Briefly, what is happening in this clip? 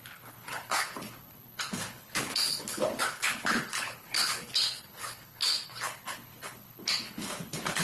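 Kittens' paws scampering, jumping and landing on a hardwood floor: an irregular run of quick taps and thumps.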